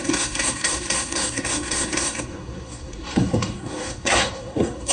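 Trigger spray bottle squeezed over and over, a quick run of short squirting hisses wetting the tire bead before mounting; it stops after about two and a half seconds. A few scattered knocks and rubs follow near the end.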